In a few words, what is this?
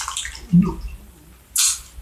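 plastic bag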